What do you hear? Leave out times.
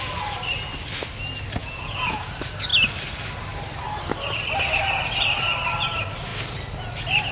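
Chickens.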